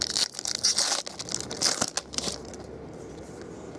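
Foil wrapper of a baseball card pack crinkling and tearing as it is opened by hand, mostly in the first two and a half seconds, then dying down.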